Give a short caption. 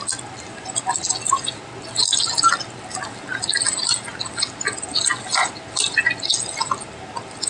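Hands kneading and squeezing freshly mixed borax-and-white-glue slime in a plastic tub.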